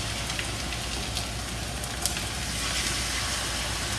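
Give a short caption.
Salt fish fritter batter frying in a little oil in a frying pan.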